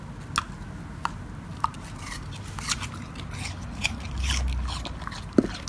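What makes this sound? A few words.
dog chewing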